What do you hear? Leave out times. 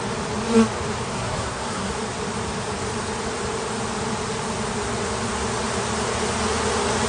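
Dense, steady buzzing of a honey bee swarm, a mass of bees in flight and crawling over the cluster on the wall.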